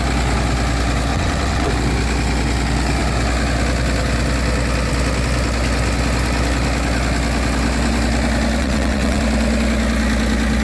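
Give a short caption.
An engine running steadily at idle, with water bubbling hard in prawn holding tanks under heavy aeration.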